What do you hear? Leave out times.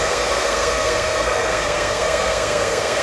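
Hair dryer running steadily, blowing wet acrylic paint across a canvas: a constant rush of air with a faint, even motor whine.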